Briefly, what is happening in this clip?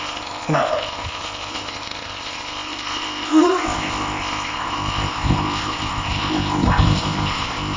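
Mountain bike ridden down a dirt singletrack: tyres on dirt and the bike rattling and knocking over bumps.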